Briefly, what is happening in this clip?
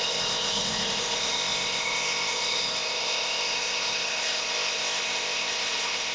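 CNC gantry milling machine's spindle and end mill cutting aluminium: a steady, loud machining whine made of several held tones.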